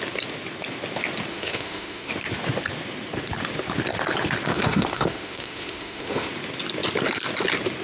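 Plastic packaging crinkling and crackling in the hands as a McDonald's toy is unwrapped, with irregular sharp crackles and clicks that come in several busy spells.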